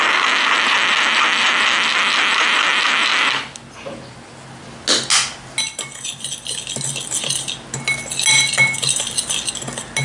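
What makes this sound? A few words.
pepper grinder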